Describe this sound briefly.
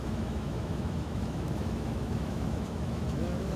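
Steady road and engine rumble of a motorcoach cruising at highway speed, heard from inside the passenger cabin.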